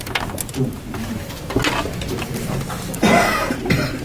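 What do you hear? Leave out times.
Small clicks and rattles of hands handling cables and connectors inside an open desktop computer case.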